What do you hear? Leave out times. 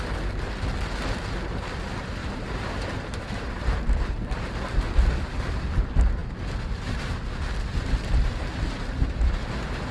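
Rain falling on the roof and glass of a Chevrolet Spark, heard from inside the cabin as it drives, over a steady low rumble of road and engine noise.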